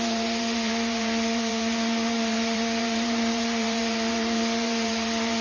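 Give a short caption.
Pressure washer running steadily: a constant motor-and-pump hum under the hiss of the water jet blasting black algae off stone paving.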